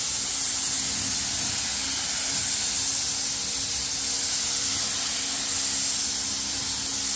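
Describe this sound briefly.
Air-fed gravity-cup spray gun hissing steadily as it sprays.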